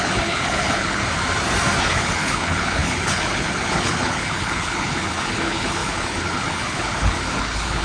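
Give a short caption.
The inflatable costume's built-in blower fan running steadily, a continuous whir with a low rumble.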